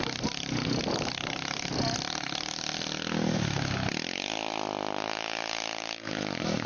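Formula Student race car's engine running hard as the car laps a cone course. Near the end the engine note climbs steadily in pitch for about two seconds, then breaks off abruptly before picking up again.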